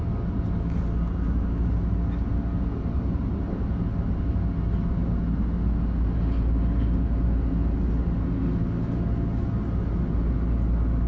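Tokyo Metro 2000-series subway train standing at the platform, its on-board equipment giving a steady low hum with a faint constant tone over it.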